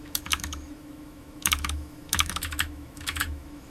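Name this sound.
computer keyboard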